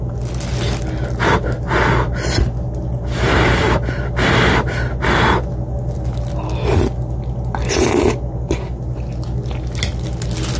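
Someone eating spicy curry udon: a series of short, irregular chewing and mouth noises, the loudest about seven and a half seconds in.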